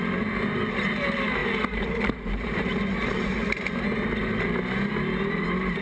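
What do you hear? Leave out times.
Class 1 off-road race buggy engines running hard, heard onboard, the revs rising and falling through the corners.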